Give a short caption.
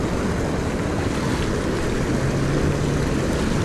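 Turbulent water of a warm-water outflow rushing past a concrete wall, a loud, steady wash of water noise.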